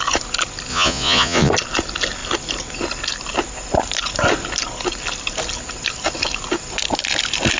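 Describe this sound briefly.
Close-miked eating: a person biting, tearing and chewing tough chicken meat off the bone, with wet smacks and irregular crackling clicks.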